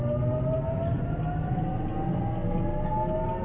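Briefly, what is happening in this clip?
Toshiba GTO-VVVF traction inverter and motors of a JR Kyushu 813 series electric train whining as the train accelerates away from a stop.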